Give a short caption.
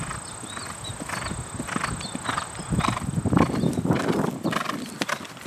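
Hoofbeats of a Thoroughbred horse cantering on grass.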